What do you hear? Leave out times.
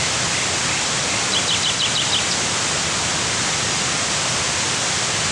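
Steady rush of a small waterfall pouring into a rock pool.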